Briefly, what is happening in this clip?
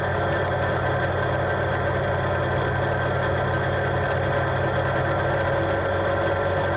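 CFMoto CForce 520 ATV's single-cylinder engine running steadily at an even cruising speed on asphalt, heard loud and close from the vehicle's mounted camera.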